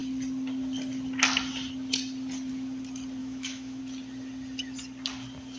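A single low bell tone, struck just after the name of the departed is read, rings on with one steady pitch and slowly fades, marking the name in a remembrance candle lighting. Soft footsteps and small knocks sound over it.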